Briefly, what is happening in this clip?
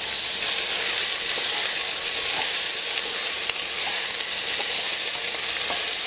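Food frying in hot oil in a pan: a steady sizzling hiss, with a few light clicks from stirring scattered through it.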